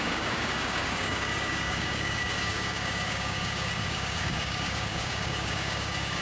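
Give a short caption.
Dutch level-crossing warning bells ringing on and on, over the low steady running of a car engine idling at the lowered barriers.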